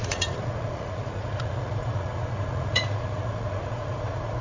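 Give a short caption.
Light clinks and knocks of a metal wire rack against the glass bowl of a halogen oven as skewered grilled fish are lifted out: scattered single clicks.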